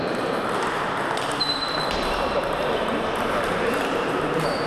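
Celluloid-type table tennis balls clicking off bats and tables, several games going at once, with sharp ticks and short pings over a steady murmur of voices in a large hall.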